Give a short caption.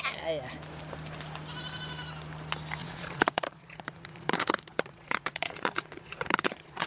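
Goats bleating.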